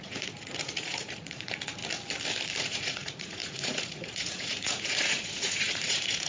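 Packaging crinkling and crackling as a small cardboard cosmetics box and its wrapping are handled and opened by hand, a busy run of quick fine crackles.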